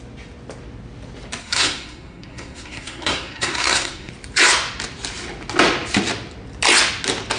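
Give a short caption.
Masking tape ripped off the roll in a dozen or so short, sharp pulls and torn off, as tape is laid along a motorcycle fender for masking before paint.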